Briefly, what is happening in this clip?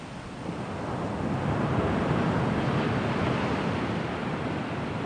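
Ocean surf: waves washing in and out in slow surges.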